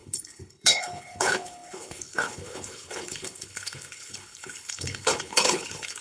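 Metal spoon stirring a tempering of lentils and cumin seeds frying in oil in an aluminium kadai: clinks and scrapes against the pan over a light sizzle. A sharp ringing clink comes about half a second in.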